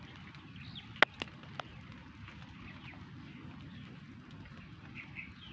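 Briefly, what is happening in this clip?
Flock of small birds chirping, many short falling calls scattered throughout.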